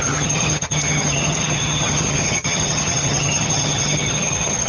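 Night insects, crickets, trilling faintly: one steady, high, fast-pulsing note over quiet background.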